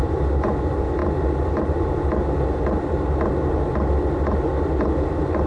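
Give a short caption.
Chinese diesel heater running during start-up: its fan and burner give a steady hum and whine.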